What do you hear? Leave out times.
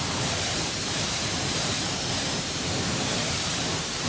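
High-pressure rinse spray from a D&S self-serve car wash wand hitting a car's body and washing off the foam.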